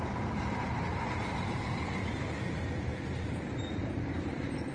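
Intercity coach's diesel engine running as the bus moves off slowly, over steady traffic noise.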